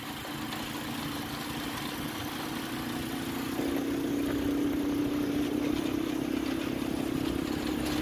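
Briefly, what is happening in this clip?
Motorcycle tricycle engine running under way.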